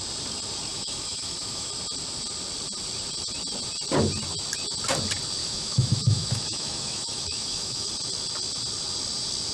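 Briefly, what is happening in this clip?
Steady, high-pitched chorus of insects droning in the background. A few short knocks and bumps come from handling a fish in a landing net against the side of the boat.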